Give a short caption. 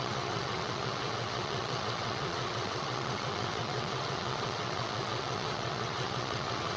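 A stationary diesel passenger train's engines running at idle: a steady, unchanging sound with no pull-away.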